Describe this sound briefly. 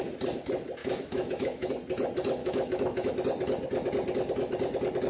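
Yamaha Virago 535's air-cooled V-twin running steadily with a fast, even beat, just after catching. It is fed by gravity from a plastic bottle in place of its original fuel pump, and it starts and runs fine on it.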